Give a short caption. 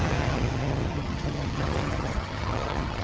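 Wind buffeting the microphone over the wash of sea waves.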